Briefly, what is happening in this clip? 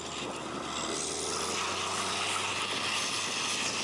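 Agcostar 8360 tractor's Cummins 14-litre diesel working under load while pulling a wide vertical tillage tool.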